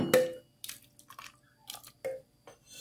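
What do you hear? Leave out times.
A silicone ladle stirring cooked beans in an aluminium pressure cooker: a series of short scrapes and knocks against the pot with wet squelching of the bean broth.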